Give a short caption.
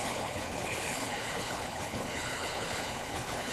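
JR East E217 series electric train passing close by over a level crossing.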